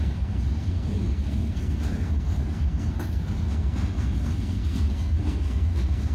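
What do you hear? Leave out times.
Loaded freight cars of a CSX train rolling past at close range: a steady low rumble of steel wheels on rail, with repeated wheel clicks throughout.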